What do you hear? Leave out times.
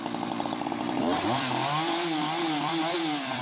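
Husqvarna 372XP two-stroke chainsaw cutting through a log, the engine pitch sagging under load in each cut and rising again as it frees up, several times over. Between cuts it runs steadily at a higher pitch.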